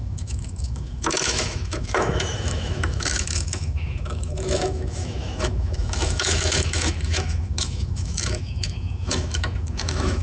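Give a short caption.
Metal tools and shock hardware clinking and rattling in short clusters of sharp clicks, with quiet gaps between them, as a Harley-Davidson Softail rear shock is worked on and its adjustable lowering link fitted. A low steady hum runs underneath.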